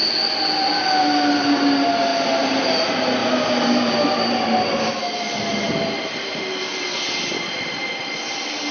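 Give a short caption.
JR 205 series 5000-subseries electric train running into a station and slowing. Its traction motors whine in several tones that fall steadily in pitch as it brakes, over rail noise and a steady high wheel squeal.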